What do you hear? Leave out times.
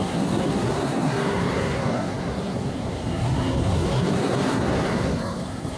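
Small sea waves breaking and washing in at the shoreline, the surf rising and falling as each wave comes in.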